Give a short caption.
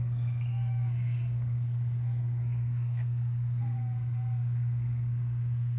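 Outdoor yard ambience: a steady low hum, with faint high bird chirps scattered over it.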